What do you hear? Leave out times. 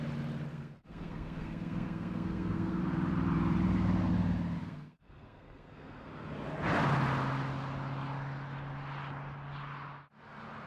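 2017 Porsche Panamera Turbo's 4.0-litre twin-turbo V8 heard in several short takes that cut off abruptly, mostly running steadily with tyre and road noise.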